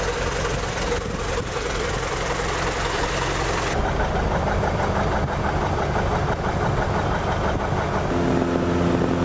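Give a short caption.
Cessna 172 floatplane's engine and propeller heard from inside the cabin as the plane runs on the water.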